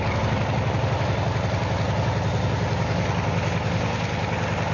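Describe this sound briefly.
Antonov An-2 biplane's nine-cylinder radial engine and propeller running.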